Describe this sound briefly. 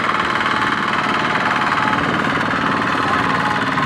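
Small single-cylinder diesel engine of a two-wheel walking tractor running hard as it pulls a loaded trailer through sticky mud.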